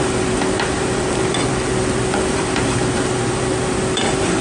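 Chopsticks stirring coconut-milk sauce in a small pot, knocking against the pot in light, irregular clicks, the loudest about four seconds in. A steady low hum runs underneath.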